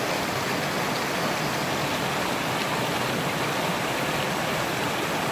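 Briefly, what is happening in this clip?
Small waterfall cascading over rocks into a pool.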